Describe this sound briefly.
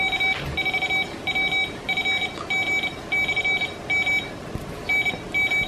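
Arduino-based Morse code tutor sending random amateur radio call signs in Morse code at 24 words per minute through a small loudspeaker. A single-pitched beep is keyed on and off in dots and dashes, grouped into call signs with short pauses between them.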